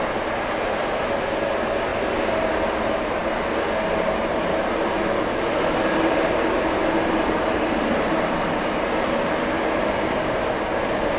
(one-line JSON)
{"title": "Anykščiai district municipality, Lithuania - 5861479284", "date": "2012-09-04 05:05:00", "latitude": "55.56", "longitude": "25.09", "altitude": "69", "timezone": "Europe/Vilnius"}